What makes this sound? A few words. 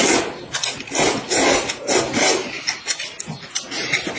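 noodle slurping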